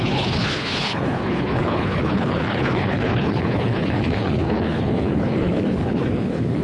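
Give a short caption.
Messerschmitt Me 163 rocket motor running with its thrust raised for the takeoff roll: a loud, steady rushing noise.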